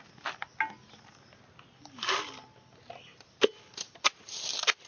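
Green chillies rustling as they are tipped into a mortar, then a pestle knocking down into them with three sharp strikes in the last second and a half.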